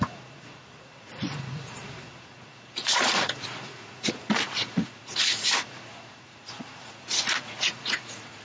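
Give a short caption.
Rustling and light knocks of things being handled and set into an open hard-shell suitcase, in scattered short bursts.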